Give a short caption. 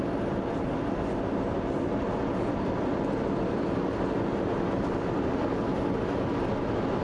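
Steady drone of a semi truck's diesel engine and road noise, heard from inside the cab while cruising at highway speed. Several steady engine tones sit over a low rumble, unchanging throughout.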